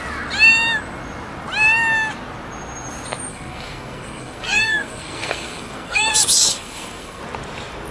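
Tuxedo kitten meowing four times in two pairs, each meow rising then falling in pitch.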